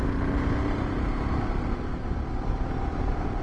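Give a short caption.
Royal Enfield Himalayan's 411 cc single-cylinder engine running at a steady cruise, its faint note drifting a little in pitch, under a heavy low rumble of wind on the microphone.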